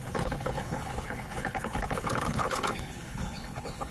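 Light clicks and rattles of an induction cooker's plastic housing being handled during disassembly, with a cluster of them in the middle and a sharp knock at the very end.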